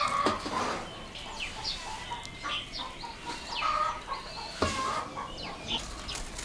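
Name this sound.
chicken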